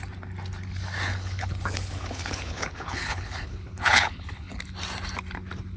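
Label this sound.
dog chewing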